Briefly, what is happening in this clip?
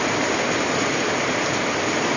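Heavy rain falling steadily on foliage and ground: an even hiss with no breaks.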